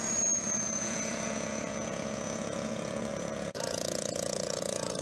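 A radio-controlled model jet flying a low pass, its high whine sliding slowly down in pitch as it goes by. Near the end this gives way abruptly to the steady buzz of a twin-engine model bomber's engines running on the ground.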